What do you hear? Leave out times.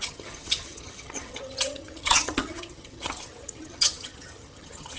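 Close-up eating sounds: wet squelching as rice is mixed with curry gravy by hand, chewing and lip smacks, with many sharp clicks and a few dull knocks.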